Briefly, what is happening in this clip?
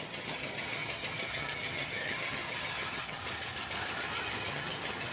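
Fairground toy train running on its steel track and coming closer: a steady rumble of wheels and drive that grows louder, with thin high squeals over it.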